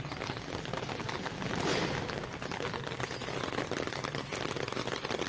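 Steady rain falling on a concrete rooftop, a dense patter of drops that swells briefly about one and a half seconds in.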